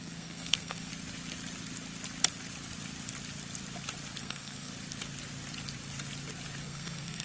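Carbon-steel carving knife shaving bark off a wooden stick: faint scraping with a few sharp clicks of the blade, over a steady low hum.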